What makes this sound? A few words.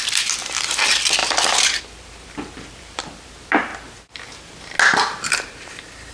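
foil wrapper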